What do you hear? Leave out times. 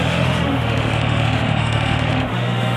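Tractor engine running steadily as if under load, its pitch shifting up and down a few times.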